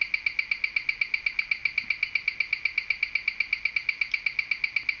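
Mechanical watch escapement ticking at 28,800 beats per hour, about eight even ticks a second, picked up by a timegrapher's microphone and played through its speaker. This is the Starking AM0184 movement being measured, with its amplitude around 219°, which the watchmaker calls a little low.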